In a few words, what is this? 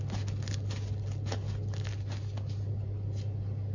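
bread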